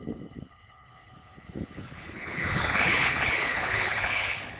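Level-crossing bells ringing as a Stadler GTW diesel-electric railcar passes close by. The rush of its wheels and engine swells about two seconds in, is loudest around three seconds, and falls away near the end.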